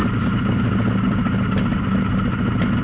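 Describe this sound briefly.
Motorcycle engine idling steadily at an unchanging pitch.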